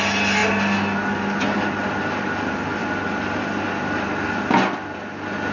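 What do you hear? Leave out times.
Rosselli S-M650 saw bench, its 220 V single-phase electric motor and carbide-tipped (widia) circular blade running with a steady hum and whine.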